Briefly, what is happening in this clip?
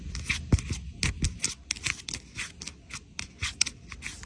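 A cat's paw and claws tapping and scratching against a phone held up to its face.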